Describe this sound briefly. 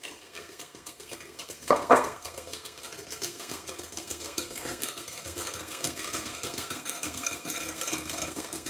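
Wire balloon whisk beating eggs into a custard base in a glass bowl.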